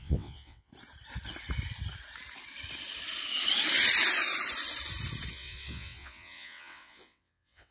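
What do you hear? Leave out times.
Traxxas Stampede 2WD RC monster truck driving on wet pavement.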